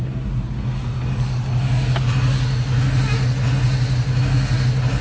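Dodge Ram Daytona's Hemi V8 idling with a steady hum while the steering is turned, with faint squeaks from the worn lower ball joints.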